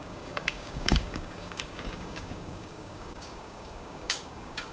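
Small metal clicks and taps of hardware being handled and fitted onto an aluminium V-slot extrusion frame, a few scattered ones with a louder knock about a second in.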